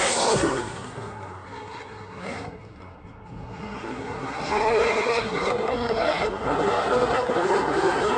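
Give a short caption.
Two drift cars' engines revving hard, the pitch swinging up and down again and again as the throttle is worked through a tandem drift, over the hiss and screech of spinning rear tyres.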